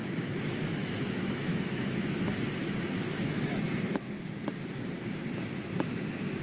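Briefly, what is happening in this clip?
Steady low rumble and hiss of engines and airflow inside an airliner's cabin in flight, with a few faint clicks.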